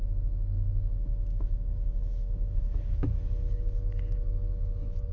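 Steady low road and engine rumble heard inside a moving car's cabin, with a faint steady hum above it and one or two light clicks.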